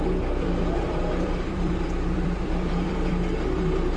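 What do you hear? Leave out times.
Heavy vehicle engine idling: a steady, low, even hum that does not change.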